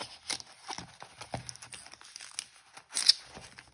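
Paper, cardstock and a thin plastic sheet rustling and brushing as notebook inserts are handled and slid into place, with a louder rustle about three seconds in.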